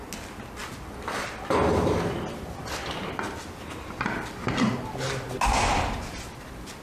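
An upturned aluminium pot clinking and knocking against a serving platter as pilaf is turned out: a handful of sharp metallic clicks and knocks, with indistinct voices in the background.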